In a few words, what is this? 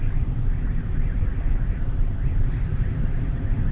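rocket engine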